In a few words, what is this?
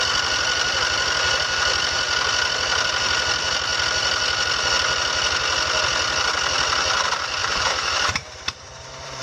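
engine starter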